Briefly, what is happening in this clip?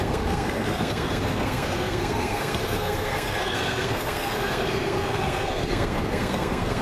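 Double-stack container freight train's well cars rolling past close by: steady steel-wheel-on-rail noise with clatter and faint falling wheel squeal.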